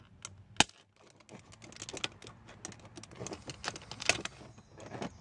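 Plastic clicking and scraping as a plastic pry tool works at a knob on a Ford Explorer's power seat switch trying to pop it off, with a sharp snap about half a second in and another loud cluster of clicks a little after four seconds.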